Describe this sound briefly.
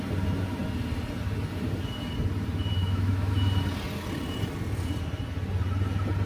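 Motorbike engine running steadily while riding through city street traffic. Its low hum swells and eases, with other motorbikes and cars around.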